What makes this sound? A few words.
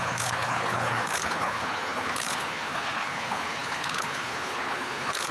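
ratchet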